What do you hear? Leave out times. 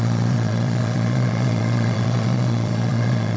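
International tractor engine running at a steady, even drone under load while pulling a chisel plow with 16-inch sweeps through sod, heard close up from the tractor.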